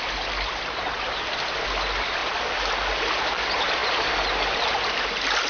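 Shallow stream running over rocks: a steady noise of flowing water that cuts off suddenly about five and a half seconds in.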